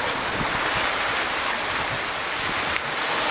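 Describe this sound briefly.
Small sea waves washing in over a shallow, seaweed-covered shore close by.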